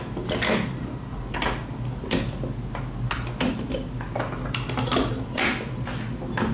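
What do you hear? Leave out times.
Hard plastic building-block pieces clicking and clattering as hands fit gear wheels onto axles and snap parts together: irregular sharp clicks and knocks.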